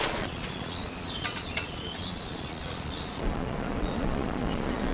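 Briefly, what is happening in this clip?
Spray guns hissing as they spray coating onto aluminium frying pans, with two short breaks.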